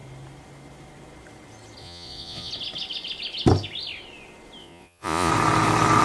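A plastic lid is pressed onto a glass blender jar with one sharp knock. About four and a half seconds in, the electric blender motor starts and runs loud and steady, mixing the liquid in the jar.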